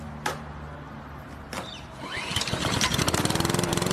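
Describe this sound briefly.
Petrol lawn mower engine being started.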